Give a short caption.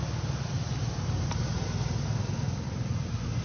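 Steady outdoor background noise: a low rumble with an even hiss over it and no animal calls.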